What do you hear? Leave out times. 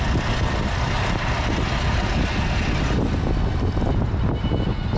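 Road noise of a vehicle driving along: a steady, loud low rumble of tyres, engine and wind.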